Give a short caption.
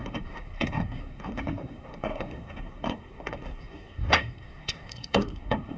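Hand work on a ribbed metal brace and its bolt: scattered sharp clicks and knocks of metal on metal and on the cabin wall.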